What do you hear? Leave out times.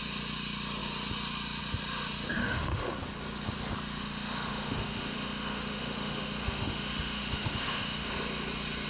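Troy-Bilt gas pressure washer's small engine running steadily.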